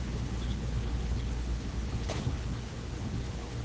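Outdoor ambience from a wildlife video playing on a laptop: a steady hiss over a low hum, with a few faint high chirps and one sharp click about two seconds in.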